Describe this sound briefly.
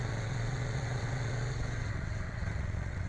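Triumph Bonneville T120 parallel-twin engine running at a steady cruise, heard over wind noise.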